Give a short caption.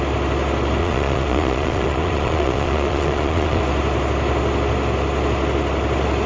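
Heavy diesel engine of a fire truck running steadily at idle. It grows a little louder.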